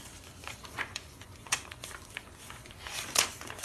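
Paper rustling and crinkling as a page of a thick, heavily decorated journal is turned by hand, with scattered soft clicks and taps. The loudest crackle comes about three and a half seconds in.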